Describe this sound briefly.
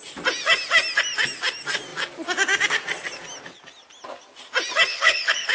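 High-pitched laughter in three bursts of rapid giggling, with short pauses between them.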